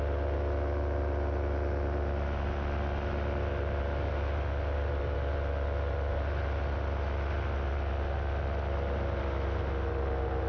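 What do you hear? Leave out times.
Ultralight aircraft's engine and propeller droning steadily in cruise flight.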